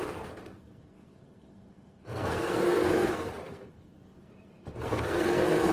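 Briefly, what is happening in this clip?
Baby Lock Imagine serger (overlock machine) stitching knit T-shirt fabric in a series of stop-start runs.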